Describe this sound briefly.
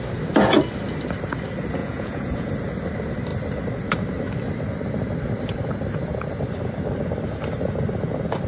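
Aluminium stovetop moka pot brewing on a portable butane camping stove.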